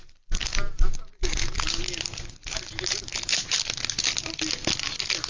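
Paper pack wrapping crinkling and tearing while hard plastic graded-card cases are handled, with scattered light clicks. The rustling is loudest about half a second in.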